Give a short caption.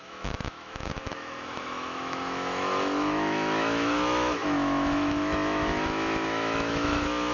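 BMW E92 M3's 4.0-litre V8 running hard at high revs, its pitch climbing under acceleration and falling away as the car slows, again and again. The sound dips briefly many times.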